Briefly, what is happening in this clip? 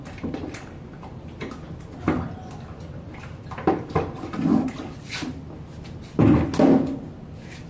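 Knocks and scrapes of a plastic paint bucket being handled and set on a tiled floor.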